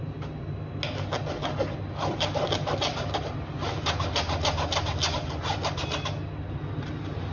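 Steel spoon scraping flour through a wire-mesh sieve into a glass bowl: quick rubbing strokes that start about half a second in, pause briefly near the end, then start again.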